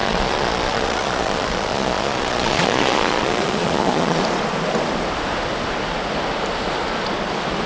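Small surf waves washing and sloshing in shallow water around the wading angler, with wind buffeting the microphone; the wash swells a little about two and a half seconds in.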